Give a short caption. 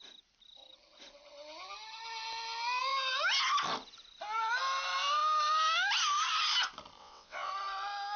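Tasmanian devils screeching over a carcass: three long, drawn-out cries that rise in pitch.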